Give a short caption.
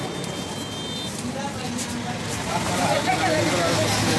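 Several people talking at once in the background, voices overlapping, over a steady low hum.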